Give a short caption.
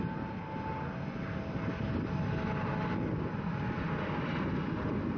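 Embraer 175 regional jet's twin GE CF34-8E turbofan engines running at takeoff thrust as the airliner accelerates down the runway.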